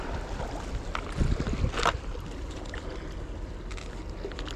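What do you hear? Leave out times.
Wind buffeting the microphone over small waves washing against jetty rocks, a steady rushing with a low rumble.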